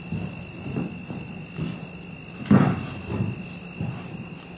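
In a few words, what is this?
footsteps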